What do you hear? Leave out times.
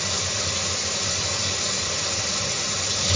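A few light clinks of dishes.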